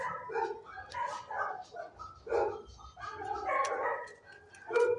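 Dogs barking in an animal shelter's kennel room, a string of short barks with a loud one about five seconds in.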